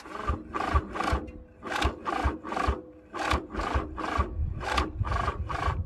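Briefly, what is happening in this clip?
Small diesel tractor engine cranking on its starter without catching.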